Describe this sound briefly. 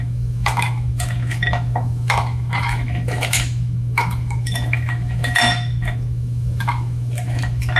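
Ice cubes dropped one at a time into a copper mug, each landing with a sharp clink that rings briefly.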